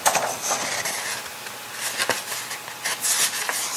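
Glossy paper brochure pages rustling and sliding as they are handled and turned, with a few light taps.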